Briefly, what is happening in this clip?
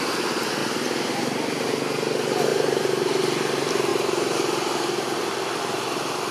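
Steady outdoor background hum, like distant traffic, with faint indistinct voices.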